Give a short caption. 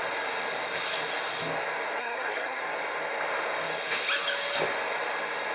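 Canister vacuum cleaner running steadily through its hose and floor nozzle.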